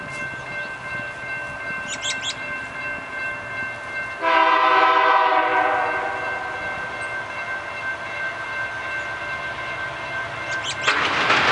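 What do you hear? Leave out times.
Air horns of BNSF GE AC44CW and ES44AC freight locomotives blowing the grade-crossing signal, long, long, short, long, growing louder as the train approaches.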